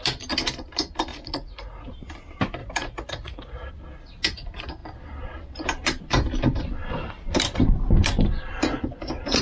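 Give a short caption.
Socket ratchet clicking in irregular runs of quick clicks as it runs down the cylinder head nuts, with metal clinks of the socket and tools between.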